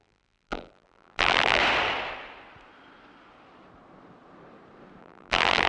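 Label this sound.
revolver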